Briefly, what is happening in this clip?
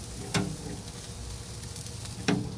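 Steaks and shrimp sizzling on a grill grate over hot coals, a steady hiss broken by three sharp clicks.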